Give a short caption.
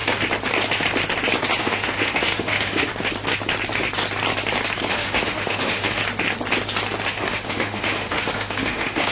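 Audience applause: dense clapping that goes on without a break, over a steady low hum from an old 1990s recording.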